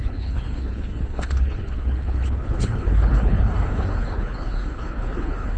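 Low, steady rumble of city traffic that swells a little in the middle, with a few sharp clicks about a second and a half apart.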